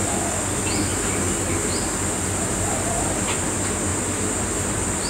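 Outdoor insects keep up a steady, high-pitched trill, with a few short rising bird chirps about a half, one and a half and four and a half seconds in.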